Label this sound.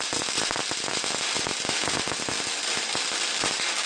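welder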